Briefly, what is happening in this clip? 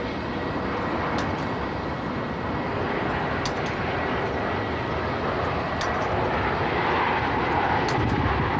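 Jet airliner engines running steadily.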